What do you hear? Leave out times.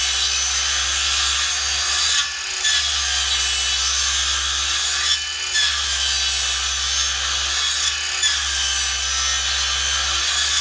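DeWalt cordless circular saw starting up and cutting a row of closely spaced kerfs in a wooden board, so the waste between them can be chiselled out. It runs steadily.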